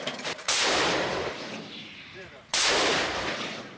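Heavy weapons firing: a few short cracks, then two sudden loud blasts about two seconds apart, each trailing off in a long rushing tail.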